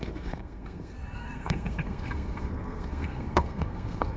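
Car-cabin background: a steady low rumble with a few scattered sharp clicks, the loudest about three and a half seconds in.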